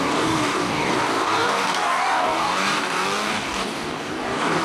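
Several motocross bikes racing together, their engines revving up and down, the pitches rising and falling over one another.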